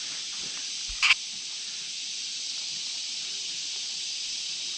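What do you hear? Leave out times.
Steady high-pitched hiss of an insect chorus in summer woodland.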